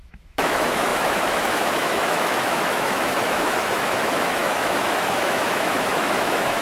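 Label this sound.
river water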